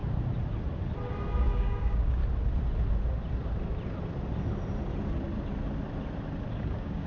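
City street traffic noise, with a motor vehicle passing close by: a low engine rumble that is loudest from about one to three seconds in.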